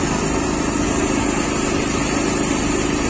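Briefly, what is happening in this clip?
MTZ Belarus walk-behind tractor's small engine running steadily as it drives along the road, heard from the seat behind it with road and wind noise.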